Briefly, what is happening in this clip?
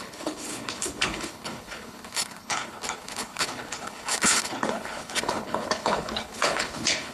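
Light, irregular metallic clinks and taps from handling the small alcohol burner of a model Stirling engine as it is filled and prepared.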